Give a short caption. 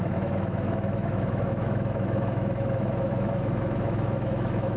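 Small motorboat's engine running steadily as the boat travels across the water.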